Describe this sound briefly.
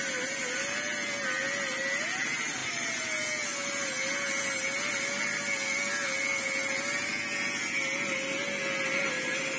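Handheld angle grinder grinding metal: a steady hiss of disc on metal under a motor whine that wavers and dips in pitch as the disc is pressed into the work.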